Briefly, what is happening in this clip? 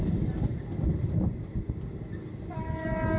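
Moving passenger train heard from a coach doorway: a steady rumble of wheels on the track.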